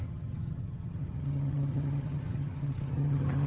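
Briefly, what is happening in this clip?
SEAT Leon Supercopa race car's turbocharged four-cylinder engine heard from inside the cabin under hard acceleration.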